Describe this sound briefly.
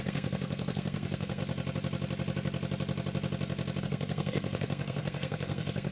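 Kawasaki Ninja sport bike engine.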